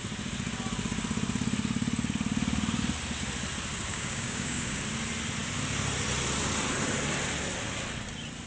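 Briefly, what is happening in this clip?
Motor vehicles passing close by on a street.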